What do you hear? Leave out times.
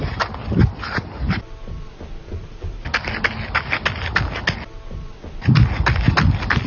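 Footsteps and scuffing with irregular knocks and thumps, in uneven clusters with stretches of rustling.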